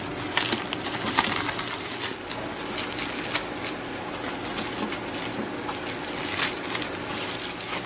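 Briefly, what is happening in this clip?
Plastic bubble mailer crinkling and crackling as it is handled, opened and its contents pulled out, with many small crackles throughout.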